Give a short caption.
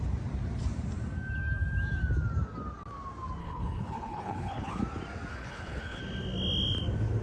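Emergency-vehicle siren wailing in the background.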